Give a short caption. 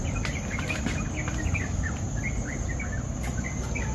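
Outdoor nature ambience: small birds chirping in quick repeated bouts over a steady high-pitched insect drone, with a low rumble underneath.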